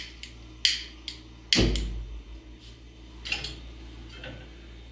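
Gas stove burner being lit with a hand lighter: a few sharp clicks, then a sudden low whoosh about two seconds in as the gas catches, followed by a few fainter knocks.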